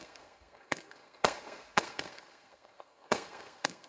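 A 25-shot firework cake firing: a string of sharp bangs roughly half a second apart, each trailing off, with a pause of about a second before the last two.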